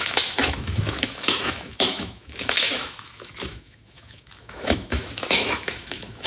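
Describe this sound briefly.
Glossy slime being squeezed, kneaded and stretched by hand, crackling and popping in bursts of rapid clicks.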